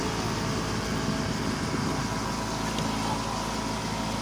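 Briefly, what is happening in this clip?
Small motorboat's engine running steadily, a constant hum.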